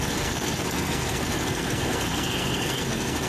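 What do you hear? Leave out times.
Heavy diesel engine running steadily at idle, with a fast even chugging.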